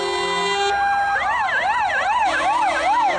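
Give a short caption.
Several fire engine sirens sounding at once: fast warbling yelps overlap slow rising and falling wails, with steady tones cutting in and out.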